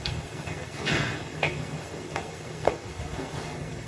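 Slotted spatula scraping and knocking against a stainless steel pan and a ceramic bowl as stir-fried vegetables are pushed out: a few irregular clicks, with one longer scrape about a second in.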